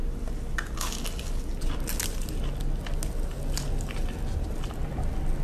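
A toasted frozen waffle torn apart by hand. Its crisp crust gives a quiet run of crackles and crunches, loudest about one and a half seconds in.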